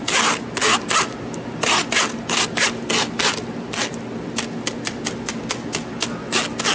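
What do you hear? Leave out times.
Wire whisk scraping against a fine-mesh metal strainer, pressing beaten egg through it, in several bouts of quick strokes with pauses between. A steady low hum runs underneath.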